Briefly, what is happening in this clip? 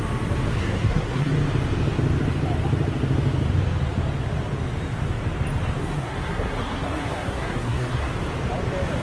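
Busy city street ambience: a steady rumble of car and motorbike traffic, with crowd voices mixed in.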